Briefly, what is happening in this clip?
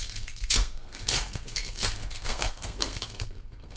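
A few light clicks and taps of card handling.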